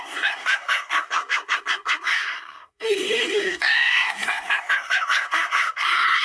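A woman's theatrical cackle: rapid high-pitched bursts of laughter, about six a second, broken by a short breath about two and a half seconds in, ending in one long drawn-out high laugh.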